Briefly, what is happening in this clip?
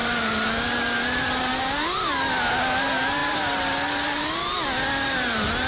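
CineLog35 cinewhoop FPV drone's motors and propellers whining steadily, the pitch repeatedly rising and falling with the throttle as it manoeuvres.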